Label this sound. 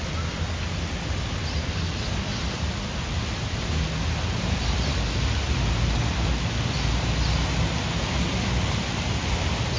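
noise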